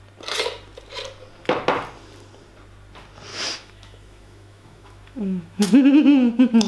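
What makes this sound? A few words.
voice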